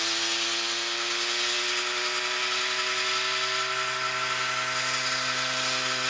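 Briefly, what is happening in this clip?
The 100 cc engine of a homemade coaxial RC helicopter is running with both rotors turning while it sits on its skids.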